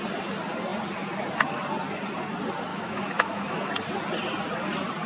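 Steady outdoor ambience of a continuous high-pitched insect drone over a low steady hum, broken by three short, sharp clicks in the middle.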